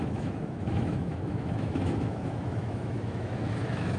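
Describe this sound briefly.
Engine and road noise of a moving vehicle heard from inside, a steady rumble with passing traffic.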